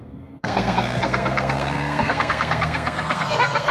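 A steady engine-like hum with a rapid, irregular ticking over it, starting abruptly about half a second in.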